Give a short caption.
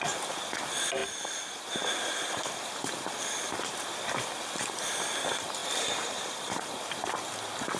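Footsteps of a person walking along a dirt forest trail scattered with fallen leaves: a run of irregular crunching footfalls.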